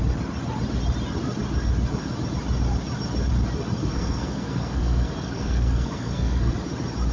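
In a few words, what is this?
boat engine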